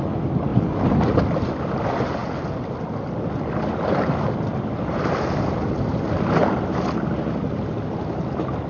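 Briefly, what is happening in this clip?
Steady low drone of a passing container ship, with wind on the microphone and the wash of water.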